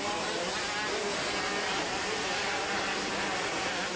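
A pack of motocross motorcycles racing through a turn, several engines revving up and down over one another.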